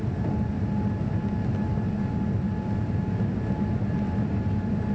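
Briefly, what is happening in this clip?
Boeing 787-9's Rolls-Royce Trent 1000 jet engines at takeoff thrust, heard from inside the cabin as the airliner lifts off and climbs.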